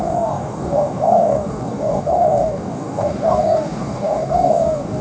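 Spotted dove cooing: a short note followed by a longer one, repeated about once a second, with faint high chirps of other birds behind.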